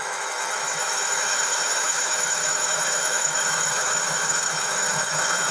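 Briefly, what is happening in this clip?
Sieg SX2P mini mill's spindle motor running with a steady whine while a 4 mm drill bit is fed through the cast-iron bearing boss of the soleplate.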